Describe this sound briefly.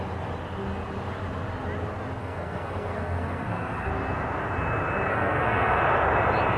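Boeing 777 on final approach, its GE90 turbofans growing steadily louder as it nears and passes low overhead.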